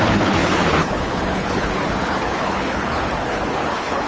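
Steady low outdoor background rumble. A louder sound with a steady pitch is cut off abruptly about a second in.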